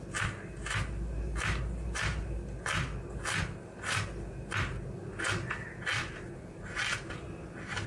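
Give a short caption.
A chef's knife slicing fresh ginger into thin strips on a plastic cutting board.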